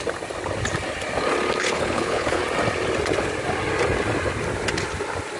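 Low rumble and occasional short rattles of a small hand-pulled wooden cart loaded with horn speakers as it is wheeled along, loudest in the middle.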